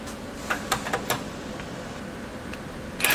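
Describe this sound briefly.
A hand-held power wrench runs in two bursts, spinning a nut on a bolt.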